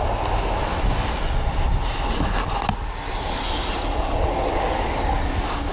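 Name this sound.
road noise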